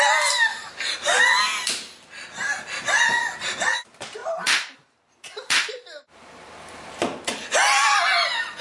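A man's wordless screaming and shrieking, broken by several sharp slaps, with a stretch of hiss a little past the middle.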